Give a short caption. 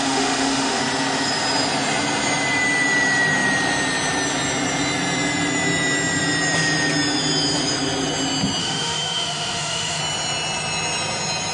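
Three-spindle CNC router running, its spindles whining steadily while the bits cut grooves in a wood panel.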